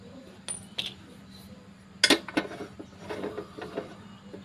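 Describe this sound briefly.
Metal clinks and taps of a steel bolt and hand tools against a motorcycle engine's crankcase as the bolt is fitted and turned in by hand.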